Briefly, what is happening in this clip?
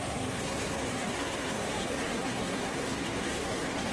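Portable bandsaw mill's small gasoline engine running steadily under load while the band blade cuts through a birch log.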